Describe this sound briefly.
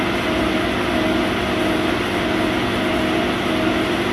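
A 100W laser cutter running as it cuts MDF: a steady machine hum with several held low tones over a whirring noise.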